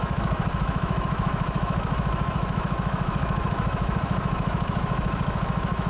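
Small boat motor running steadily at trolling speed, a fast, even low putter with a faint steady whine above it.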